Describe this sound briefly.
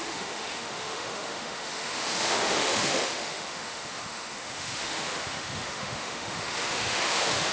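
Small waves breaking and washing up a sandy beach. The surf swells and ebbs.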